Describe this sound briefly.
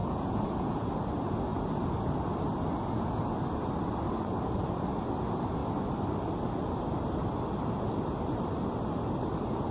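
Steady, loud rush of a whitewater cascade: a mountain river in heavy flow pouring over boulders close by.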